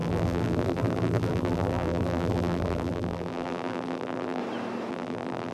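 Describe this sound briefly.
Surf and wind rushing over the microphone, with the steady hum of boat engines underneath.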